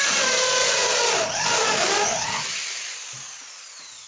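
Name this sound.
power drill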